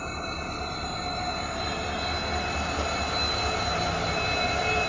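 Two coupled Indian Railways diesel locomotives passing close by: a steady engine drone and wheel rumble on the rails with a fixed high whine over it, growing a little louder as they go by.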